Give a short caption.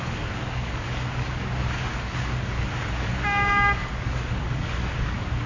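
Speedboat engine running steadily as a low hum, with water churning and wind buffeting the microphone.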